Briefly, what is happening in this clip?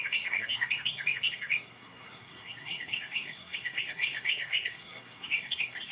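Sooty-headed bulbul chirping at the nest.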